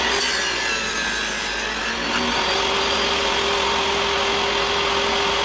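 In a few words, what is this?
table saw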